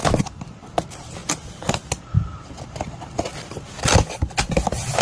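Cardboard shipping box being opened by hand: irregular crackling, rustling and clicking of packing tape and cardboard, with a louder cluster of crackles about four seconds in.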